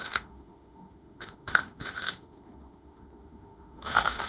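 Plastic cups and a package of acrylic primer being handled on a table: three short bursts of crinkling and scraping, about a second or two apart.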